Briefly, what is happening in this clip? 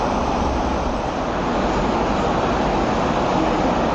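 Steady rumbling noise of East Rail Line electric trains running on the line.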